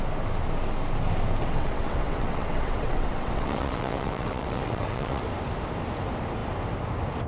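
Steady background noise of a 1984 tape field recording in a zoo elephant house: a low hum under an even hiss, dropping noticeably in level about three seconds in. The Asian elephants' infrasonic calls on the tape lie below human hearing at this original speed.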